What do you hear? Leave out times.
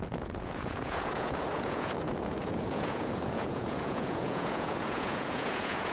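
Road noise from a vehicle in motion: tyres running on asphalt, with wind rushing over the microphone. A steady, loud roar that dips briefly a couple of times.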